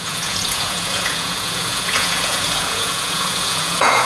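Water poured from a glass jug into a wok of hot sweet and sour sauce, a steady splashing hiss. About four seconds in, a single sharp knock.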